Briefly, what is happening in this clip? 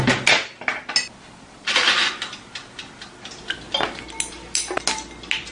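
A string of kitchen clatter: knocks and clunks as toast goes onto a toaster-oven's metal tray and the oven is shut.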